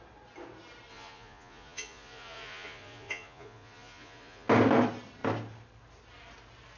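A spoon scraping and knocking inside a glass jar: a few light clinks, then two loud clattering scrapes close together about five seconds in.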